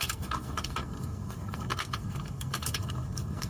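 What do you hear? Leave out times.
Small metal clinks and clicks of a steel bracket and hand tools on a transmission pan bolt as a shift-cable bracket is fitted and tightened, coming in a few short clusters. A steady low hum runs underneath.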